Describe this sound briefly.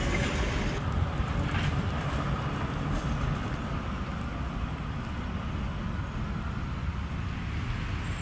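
Articulated electric tram moving off and running away along the street over a steady rumble.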